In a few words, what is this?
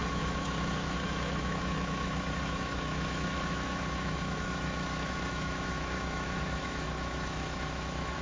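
engine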